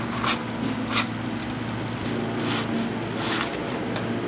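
Hand blade cutting and scraping cured expanding foam back to the line of a holed fibreglass boat hull: about five short scraping strokes at uneven spacing, over a steady low hum.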